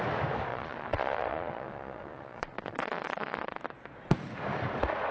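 Aerial firework shells bursting in the sky: sharp bangs about a second in and again near four and five seconds, a quick run of crackling in between, and a rushing echo after each burst.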